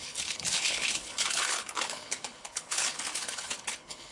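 Baking paper crinkling and rustling in quick crisp strokes as it is handled and lifted with a freshly pressed burger patty on it, dying away near the end.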